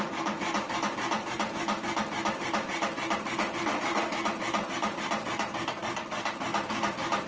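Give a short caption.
Homemade electric drum coffee roaster running: the motor turns the steel drum with a loud, steady rubbing rattle and fast, even ticking.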